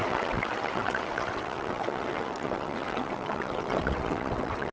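Water rushing and lapping along the hull of a small sailboat under way, with light wind buffeting the microphone at moments. The sound cuts off abruptly near the end.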